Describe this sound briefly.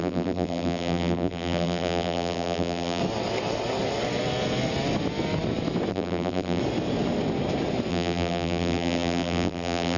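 Racing kart engines running hard, heard from onboard: the engine note rises and falls over and over as the kart accelerates and lifts off, with several engine notes overlapping from karts close by.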